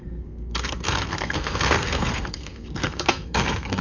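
Plastic bags crinkling and rustling as keychains in clear plastic sleeves are handled and pulled from a plastic shopping bag. The crinkling starts under a second in and runs in crackly bursts until just before the end.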